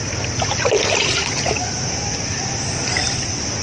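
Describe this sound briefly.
A small boat being paddled through shallow creek water.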